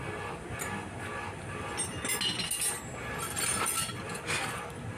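Hand tools and metal parts clinking against each other during work on a scooter's opened CVT, with a run of short, sharp clinks about two to four seconds in.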